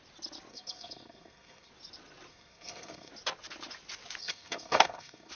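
Irregular light clicks, clinks and scrapes of metal parts being handled, with a louder knock about four and a half seconds in.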